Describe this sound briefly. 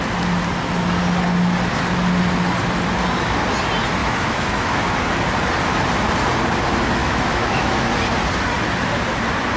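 Steady noise of city road traffic.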